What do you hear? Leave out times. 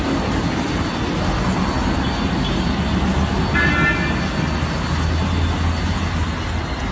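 A golden retriever puppy barking and yipping in pitched, bending calls.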